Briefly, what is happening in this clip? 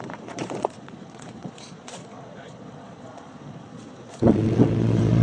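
A 1963 Flxible "Fishbowl" bus running and driving off.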